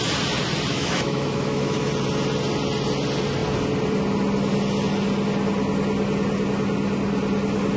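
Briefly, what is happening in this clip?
Steady machine hum from a hydraulic press brake over constant industrial noise.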